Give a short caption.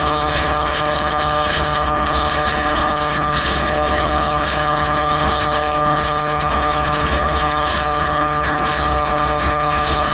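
Steady drone of an aircraft's motor with rushing air, picked up by a small camera mounted on the aircraft in flight; the pitch holds level throughout, as in steady cruise or climb.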